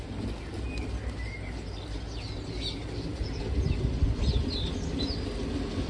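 Small birds chirping with short, scattered calls over a low outdoor rumble that grows louder about halfway through.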